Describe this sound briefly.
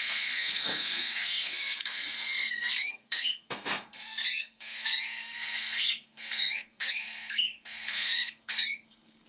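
Cockatiel chicks making their rasping, hissing food-begging calls.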